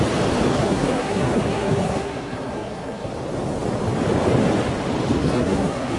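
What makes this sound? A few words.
ocean waves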